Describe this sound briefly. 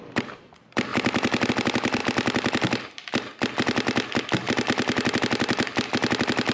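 ICD Promaster paintball marker firing rapid strings of shots.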